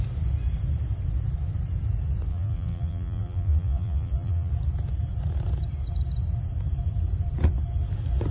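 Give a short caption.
Steady high-pitched chirring of insects, with pulsed trills now and then, over a constant low rumble.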